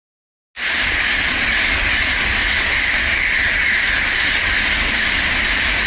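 Tokaido Shinkansen train passing: a loud, steady rushing noise with a low rumble underneath. It starts abruptly about a second in and begins to fade near the end.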